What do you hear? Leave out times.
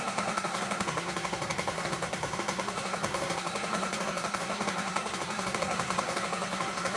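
Yamaha F1ZR's 110cc two-stroke single idling with a fast, steady popping beat while the carburettor's mixture screw is set by turns toward 1.5 turns out.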